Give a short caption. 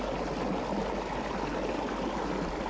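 Water rushing and churning steadily in a whirlpool, with a few faint light knocks now and then.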